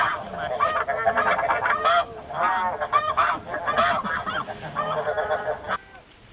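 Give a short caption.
Snow geese calling: a dense chorus of many overlapping high honks.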